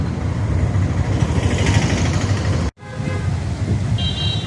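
Outdoor road traffic noise, a steady low rumble with a brighter hiss swelling about two seconds in. It drops out abruptly for an instant just under three seconds in at an edit, and a brief high tone sounds near the end.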